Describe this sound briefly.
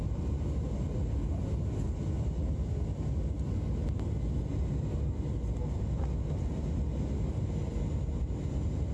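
Steady cabin noise of an airliner in flight: a loud, even rumble and rush of engines and air heard from inside the cabin.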